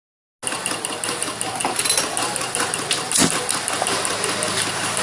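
Soda-can alcohol stove burning, with irregular light ticks and clicks over a faint steady hum, and one sharp click about three seconds in.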